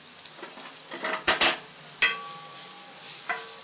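Sliced onion and green capsicum sizzling on a hot tawa as a spatula stirs them. The spatula clanks against the pan four times from about one and a half seconds in, each clank ringing briefly.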